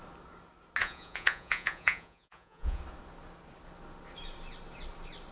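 A quick run of about six sharp clicks, then a single low thump about a second later. Faint high chirps follow near the end.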